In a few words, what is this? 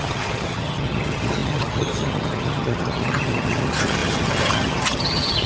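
bird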